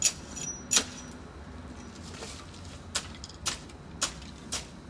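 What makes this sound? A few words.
broken glass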